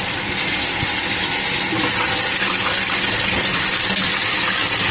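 Toilet tank fill valve running: water hisses and splashes steadily into the open tank and pours from the refill tube into the overflow pipe, the old flapper having been taken out. A small click about four seconds in.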